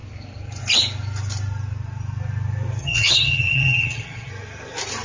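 Caged Javan myna giving two loud, harsh calls about two seconds apart, each sweeping down in pitch, the second ending in a short held whistle, over a low steady hum.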